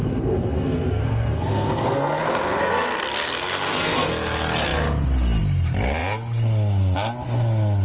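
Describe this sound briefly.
Several cars pulling away one after another, their engines revving and accelerating hard, the pitch climbing and dropping repeatedly through the gears. Among them are a white Ford Mustang and a dark Honda Civic sedan.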